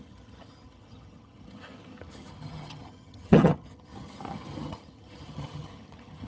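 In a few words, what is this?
knock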